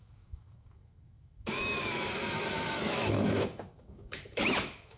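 Ryobi cordless drill running for about two seconds as it drills a hole through the fender flare into the vehicle's guard panel, louder for a moment near the end of the run. A second short burst of the drill follows about a second later.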